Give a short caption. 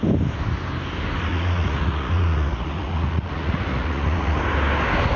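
Outdoor ambience.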